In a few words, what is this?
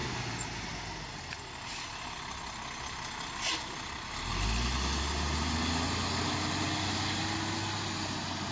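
fire engine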